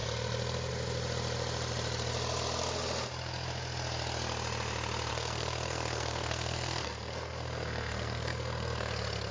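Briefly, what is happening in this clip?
HMT diesel tractor engine running steadily while the tractor tills soil, its low engine note shifting a little several times.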